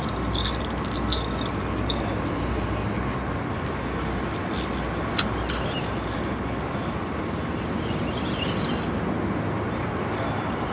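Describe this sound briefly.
Steady low rumble of outdoor background noise.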